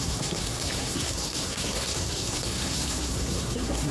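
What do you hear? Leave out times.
Chopped garlic and sliced onion frying in hot oil in a stainless steel pan: a steady crackling sizzle.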